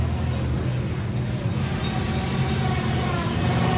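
Engine of a lifted mud truck on tall tractor tires running steadily as it drives slowly past, close by.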